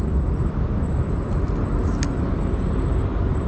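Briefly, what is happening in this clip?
Steady low rumble of wind buffeting the camera microphone over open water, with a faint steady high whine and a few scattered short clicks.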